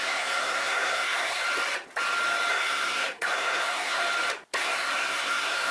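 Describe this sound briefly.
Bernardo BF 30 G milling machine running, its spindle driving a twist drill down through a block of aluminium: a steady machine hum with a constant high whine.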